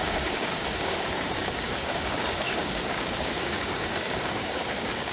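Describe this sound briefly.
Steady rain falling on a street and lawns.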